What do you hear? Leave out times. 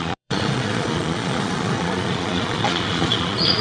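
Outdoor ambience.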